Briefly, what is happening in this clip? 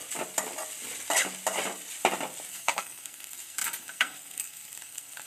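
Chicken pieces sizzling in oil and butter in a metal kadai.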